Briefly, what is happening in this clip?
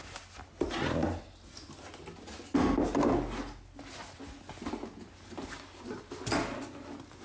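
Denim jeans being handled and turned over by hand: irregular rustling and rubbing of stiff fabric.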